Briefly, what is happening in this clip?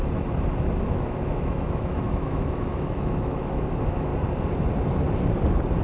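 Honda Forza 250 scooter riding at a steady cruise.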